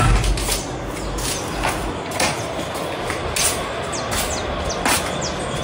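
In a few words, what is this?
door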